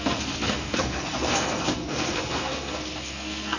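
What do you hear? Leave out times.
John Deere 310 backhoe loader's diesel engine running steadily as its arm and bucket push against a brick wall.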